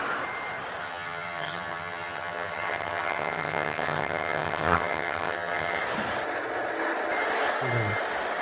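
A truck's reversing alarm beeping steadily, about two beeps a second, over a constant hiss, with one sharp click about four and a half seconds in.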